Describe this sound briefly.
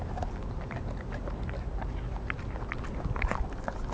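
Czechoslovakian wolfdog biting and chewing a piece of apple: irregular crisp crunches and wet chewing clicks.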